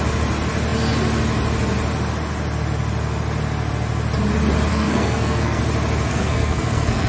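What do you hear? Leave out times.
Hydraulic power unit of a scrap car baler running steadily: a low mechanical hum with a faint high whine that dips in pitch and recovers several times as the press lids work.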